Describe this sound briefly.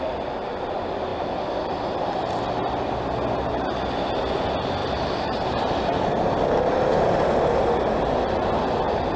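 Steady noise of street traffic.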